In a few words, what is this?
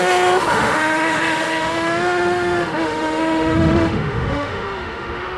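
race car engine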